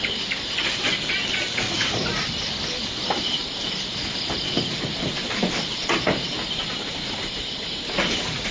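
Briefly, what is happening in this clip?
Steady high chirring of insects, with a few sharp wooden knocks from goats jostling at a wooden feed rack and slatted pen floor as they eat.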